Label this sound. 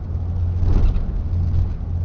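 wind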